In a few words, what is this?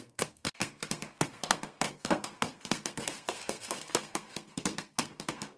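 stick beating bread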